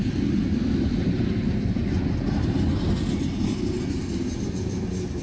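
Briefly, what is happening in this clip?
CN freight cars rolling past on the rails: a steady, loud rumble of wheels and car bodies with occasional clicks.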